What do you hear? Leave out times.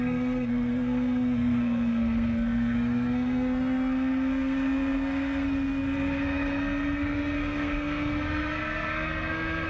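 Suzuki GSX-R600 K4 sport bike's inline-four engine with an aftermarket Werx exhaust, heard from onboard while lapping a track.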